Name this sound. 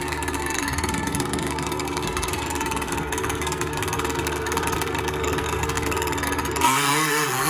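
RC boat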